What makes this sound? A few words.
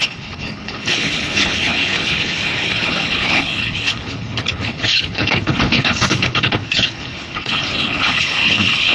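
welding torch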